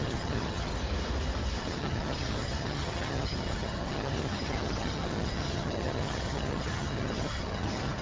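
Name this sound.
freight train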